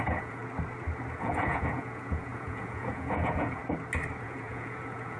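A chef's knife cutting through seared steak, its blade knocking on the cutting board in about half a dozen irregular chops, the last one about four seconds in.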